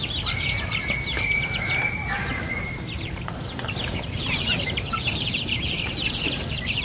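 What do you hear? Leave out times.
A flock of young chickens calling constantly: many short, high-pitched peeps overlapping one another.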